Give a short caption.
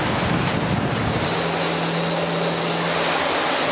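Water rushing in the wake of a 64-foot Queenship motor yacht underway.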